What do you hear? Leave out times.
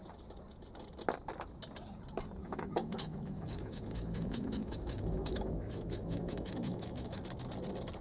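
Ratchet wrench clicking as the bolts on an air compressor head are loosened.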